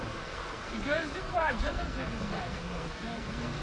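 Indistinct voices of people talking in the background, over a steady low background noise.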